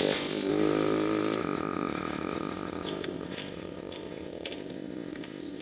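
An engine running at a steady pitch, loudest at first and fading gradually away.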